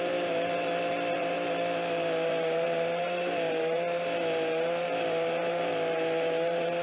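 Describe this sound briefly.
STIHL MS 231 two-stroke chainsaw, running on STIHL MotoMix premix, held at full throttle while its chain cuts through a log.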